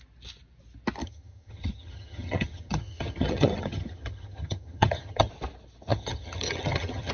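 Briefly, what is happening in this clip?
Small makeup cases and tools being handled. Two sharp clicks come first.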